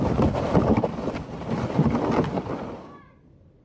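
A sled sliding fast down a snowy hill: a loud, crackly scraping rush with wind on the microphone, which cuts off abruptly about three seconds in.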